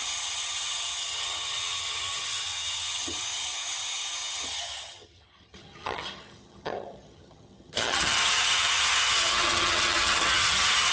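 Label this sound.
boring machine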